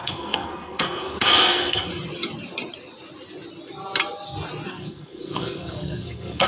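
A hammer striking a hand impact driver to tighten the screws of a car alternator's housing: a series of sharp metallic knocks, two of them louder and ringing, about a second in and near the end.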